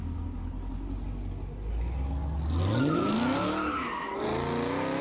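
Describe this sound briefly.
Chevrolet Camaro SS's 6.2-litre V8, through a Borla ATAK exhaust with Kooks headers, running at a low, steady idle.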